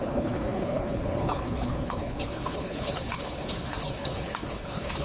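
A metal ladle stirs and clinks against a carbon-steel wok as chopped food sizzles in hot oil. Sharp, irregular clinks of the ladle on the wok start about one and a half seconds in.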